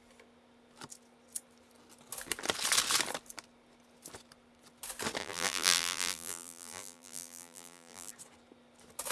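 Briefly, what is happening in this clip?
A plastic bank coin bag of half dollars crinkling and rustling in repeated bursts as gloved hands dig into it and move the coins around.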